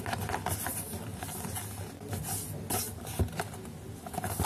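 Fingers handling and turning a small cardboard box, with light taps and rustles of the cardboard and a somewhat louder tap near the end.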